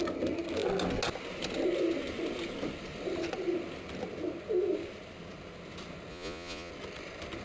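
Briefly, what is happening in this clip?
Homing pigeons cooing over and over, low pulsing coos in repeated runs. Late on there is one sharp click.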